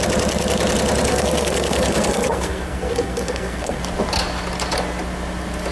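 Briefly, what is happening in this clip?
Pfaff electric sewing machine stitching a seam through fabric on a paper foundation.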